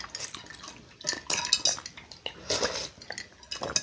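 Metal spoon and fork clinking and scraping against a ceramic soup bowl, with a handful of short sharp clinks spread through.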